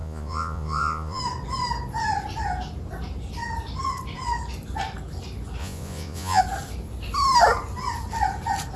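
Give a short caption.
Three-week-old Dogo Argentino puppies whimpering in a string of short, high squeaky cries.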